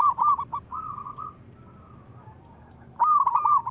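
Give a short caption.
Zebra doves (perkutut) cooing.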